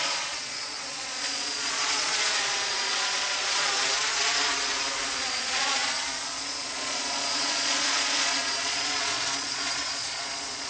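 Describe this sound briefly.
MikroKopter MK02 quadcopter's four brushless motors and propellers buzzing in flight, a chord of several tones that wavers up and down in pitch as the motor speeds keep changing, over a high, thin whine. The loudness swells and dips.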